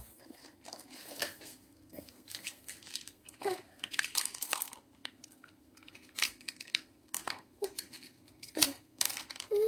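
Packaging being handled: irregular crinkling and rustling with scattered small clicks and knocks, broken by a few short vocal murmurs.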